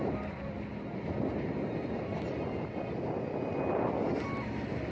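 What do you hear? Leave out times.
Truck horns sounding several times over the steady drone of truck engines on the road.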